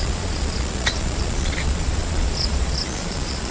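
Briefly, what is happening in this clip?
Outdoor insects chirping in short, high, irregular chirps over a steady low background rumble.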